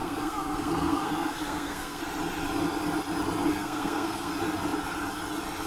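Propane burner running steadily in a smokehouse fire pot, getting the charcoal and white oak fire started.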